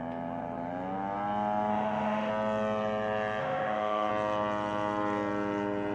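DLE 55 single-cylinder two-stroke petrol engine and propeller of a large radio-controlled Tiger Moth biplane model in flight. Its revs rise about half a second in, then hold steady.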